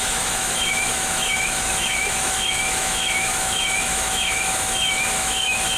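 A bird calling over and over: about a dozen short notes, each slurring down and then levelling off, roughly two a second and coming a little closer together near the end. A faint steady hum runs underneath.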